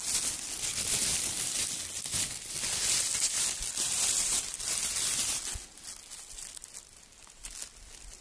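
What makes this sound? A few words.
plastic bag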